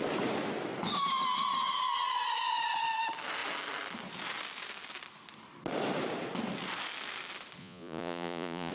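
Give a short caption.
Magnus Fireworks 'Midnight Howling' 500g 35-shot cake firing: a continuous run of launches with crackling tails and sharp burst reports.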